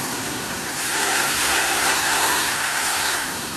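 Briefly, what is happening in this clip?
Tap water running into a sink full of suds and over a soapy sponge held under the stream.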